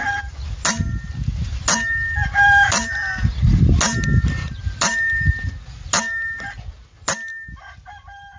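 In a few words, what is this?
rooster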